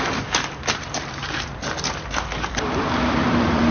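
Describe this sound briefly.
Gloved hands mixing a basin of chopped raw meat and fat, a run of irregular clicks and squishes as handfuls are turned over.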